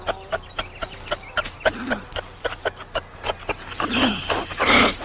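Grey kangaroos vocalising during a mating challenge: a run of quick dry clicks, about four a second, then louder hoarse calls from about three and a half seconds in.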